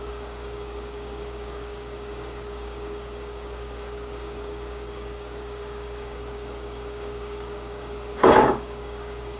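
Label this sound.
knife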